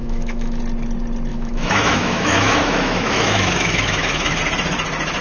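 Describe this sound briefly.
Diesel engine idling with a steady hum.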